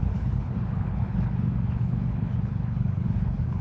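A steady low rumble of outdoor background noise, even in level with no distinct events.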